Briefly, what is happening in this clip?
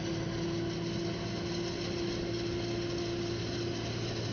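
Heavy farm machinery running steadily during maize chopping, with a steady hum and a held whine.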